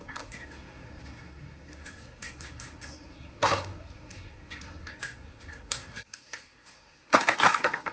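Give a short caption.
Light metallic clinks and rattles of small steel nuts being picked from a plastic tub and set onto the camshaft bearing cap studs of a BMW S38 cylinder head, in a few short bursts.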